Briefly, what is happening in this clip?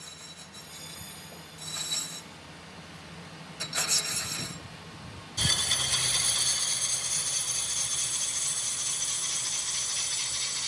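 Metal lathe turning a brake disc, the cutting tool shaving chips off the spinning face.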